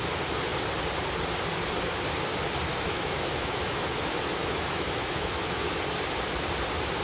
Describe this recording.
waterfall, Zoom H2n MS+ XY+Spatial audio